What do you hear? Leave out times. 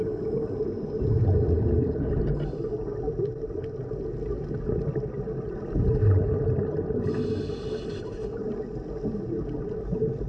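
Underwater sound picked up by a dive camera.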